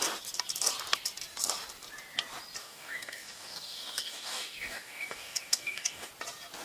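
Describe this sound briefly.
Hands mixing and kneading damp fishing bait powder in a metal basin: scattered rustles, crunches and clicks, a few louder ones.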